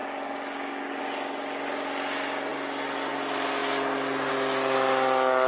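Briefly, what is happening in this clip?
Single-engine crop-duster airplane making a low pass.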